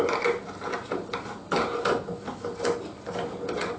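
Metal parts of a circular saw blade sharpener clicking and rattling as its blade-holder arm is fitted and adjusted by hand, a string of small clicks and knocks.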